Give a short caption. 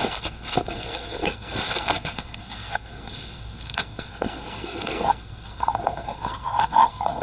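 Fingers tapping on plastic objects for ASMR: quick, hollow clicks and knocks in irregular flurries with brief pauses between.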